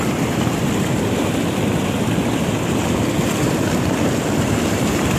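Hot volcanic mudflow (lahar) from Semeru rushing over and around rocks: a loud, steady, low rush that does not let up, the flowing mud so hot that it steams.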